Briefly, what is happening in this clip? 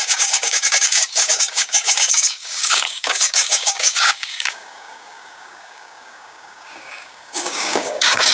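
A coil brush scrubbing across the fins of an air handler's evaporator coil in quick, repeated rasping strokes.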